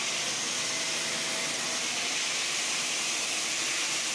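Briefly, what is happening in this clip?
Water-cooled gantry stone saw cutting through a stone block: a steady, even hiss of blade and water spray, with a faint whine coming and going.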